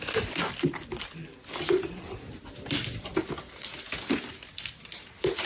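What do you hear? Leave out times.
Clear plastic shrink wrap being torn and peeled off a cardboard trading-card box, crinkling with many faint, irregular crackles.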